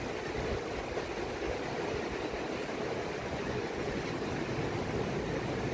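Ocean surf breaking on a beach, heard as a steady, even wash with a low rumble underneath.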